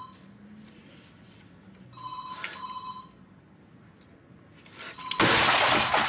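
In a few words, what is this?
telephone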